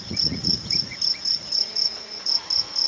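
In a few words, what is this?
cricket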